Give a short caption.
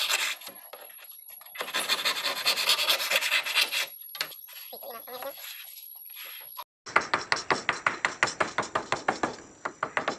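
Handsaw cutting by hand through a hardwood plank, in several stretches of rapid back-and-forth strokes with breaks between them.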